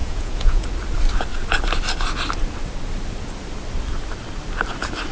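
Multitool knife blade slicing through a chorizo sausage on a wooden chopping board: scattered light taps and scrapes as the blade cuts through and meets the board. They come in a cluster about one to two seconds in and again near the end.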